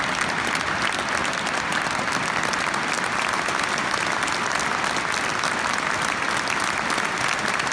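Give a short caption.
Football stadium crowd applauding steadily as a minute's applause: dense, continuous clapping from thousands of people with no let-up.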